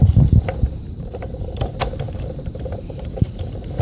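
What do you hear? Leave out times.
Plastic toy screwdriver turning a plastic screw in the wheel of a toy truck: scattered light clicks and scrapes of plastic on plastic, with a few dull knocks.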